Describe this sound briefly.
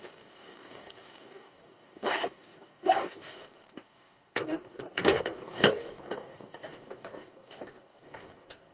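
Crinkling and rustling of a clear plastic bag being handled, with scattered knocks, thuds and clinks of camp gear being moved and set up.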